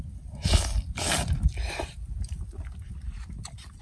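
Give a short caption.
A man eating with chopsticks close to the microphone: chewing and small mouth clicks.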